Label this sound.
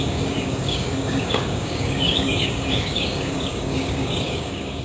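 birds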